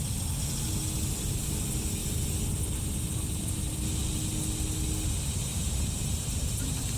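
Steady outdoor background noise: a low rumble under a steady high hiss, with a faint, even hum from about half a second in until past the middle.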